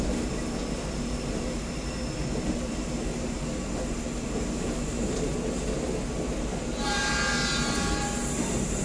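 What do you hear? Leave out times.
KA Pangrango locomotive-hauled passenger train running on the rails, heard from its rear cab as a steady rumble of wheels on track with occasional clacks.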